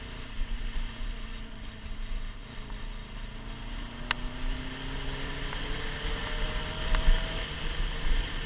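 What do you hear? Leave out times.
Motorcycle engine running at road speed, its pitch rising and falling as the bike speeds up and eases off, under heavy wind rumble on the microphone.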